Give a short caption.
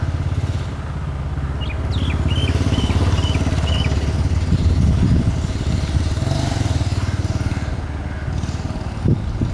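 Approaching express train, its locomotive and wheels on the rails making a low rumble that grows steadily louder.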